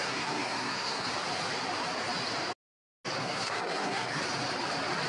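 Steady running-stream water noise that cuts out completely for about half a second near the middle, with a short, sharper call-like sound about a second after it returns.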